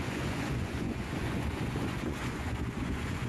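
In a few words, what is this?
ocean surf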